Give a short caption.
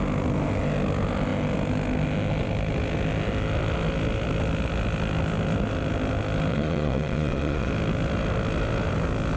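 Racing kart's single-cylinder four-stroke clone engine running at high, nearly constant revs under racing throttle, recorded onboard. The pitch wavers only slightly through the turns.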